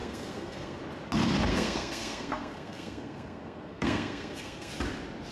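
Aikido breakfalls (ukemi): the thrown partner's body and arms slap down on the dojo mat, with loud thuds about a second in and again about four seconds in and lighter thumps between them. Each thud rings on briefly in the hall.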